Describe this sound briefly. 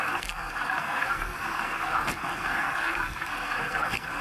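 Dishwasher spray arms jetting water over the dishes and racks, heard from inside the tub: a loud, steady hiss of spray and splashing with scattered sharp ticks.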